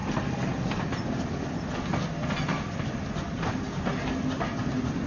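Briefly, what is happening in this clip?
A train running along track, its wheels clicking irregularly over the rails.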